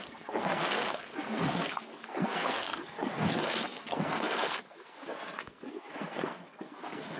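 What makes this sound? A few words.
footsteps in water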